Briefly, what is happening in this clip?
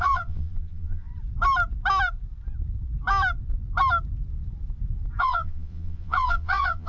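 Wind buffeting the microphone as a steady low rumble.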